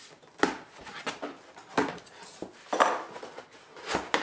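Cardboard box flaps and packing inside being pulled open and rummaged through: irregular rustling and scraping bursts, loudest about two and a half seconds in.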